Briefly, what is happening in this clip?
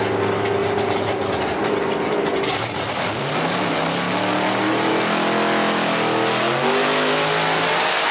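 Drag car's engine running at a steady fast idle.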